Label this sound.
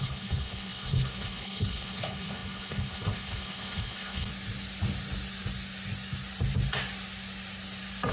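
frying onion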